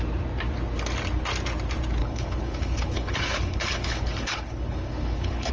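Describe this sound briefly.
Small clear plastic zip-lock bag crinkling and crackling in the fingers as it is picked open and handled, a run of quick irregular crackles, over a steady low hum.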